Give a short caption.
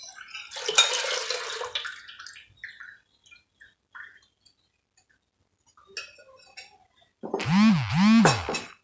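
Steel spoon clinking and scraping in an aluminium pot while thin yogurt and gram-flour batter is stirred and poured in from a glass bowl.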